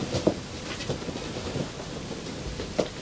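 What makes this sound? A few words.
paper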